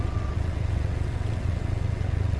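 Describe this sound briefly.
Vibroflot (depth vibrator) running in a stone column to compact the crushed-stone fill, a loud, steady low drone with a fast pulse.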